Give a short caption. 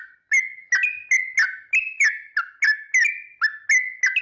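Yellow-vented bulbul (trucukan) singing.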